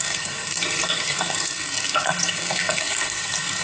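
Running tap water pouring onto a hand and splashing on a plastic plate in a washbasin as shampoo lather is rinsed off, a steady rush with many small splashes.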